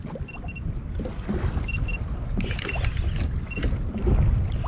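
Wind and water rumbling on the microphone aboard a fishing kayak at sea while a rod and reel are worked against a hooked fish that keeps taking line. Short high beeps, mostly in pairs, sound several times.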